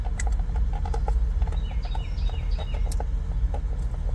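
A bird chirping, a quick run of four short notes about one and a half seconds in, over a steady low rumble and faint scattered ticks.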